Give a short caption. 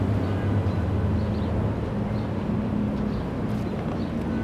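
City street ambience: a steady low hum of traffic and engines.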